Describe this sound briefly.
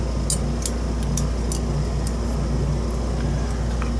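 Light metallic ticks of tweezers and tiny lock pins being handled as a pin-tumbler lock cylinder is taken apart, a dozen or so at irregular intervals, over a steady low hum.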